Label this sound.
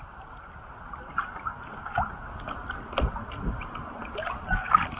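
kayak paddling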